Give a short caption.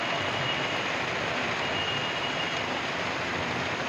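Heavy rain pouring steadily onto a street, a constant even hiss, with the low sound of vehicles passing on the wet road underneath.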